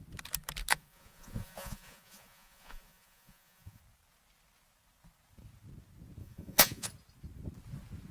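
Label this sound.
air rifle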